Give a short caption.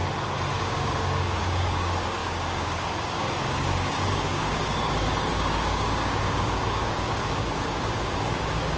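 Chizu Express HOT7000-series diesel railcar train running along a station platform: steady diesel engine drone with wheel and rail noise, the engine pitch shifting a little as it goes.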